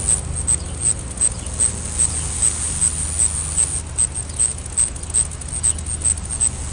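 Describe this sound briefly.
Federal Signal 2001-SRNB electromechanical siren winding down after its alert cycle.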